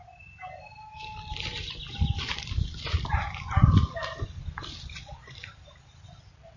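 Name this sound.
voices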